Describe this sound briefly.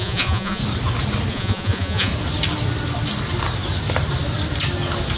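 A person chewing food, with scattered sharp crunches and mouth clicks.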